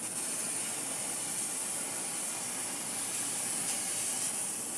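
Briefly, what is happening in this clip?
2 kW CNC laser cutter cutting 3 mm mild steel plate: a steady hiss of the assist-gas jet at the cutting head over machine hum.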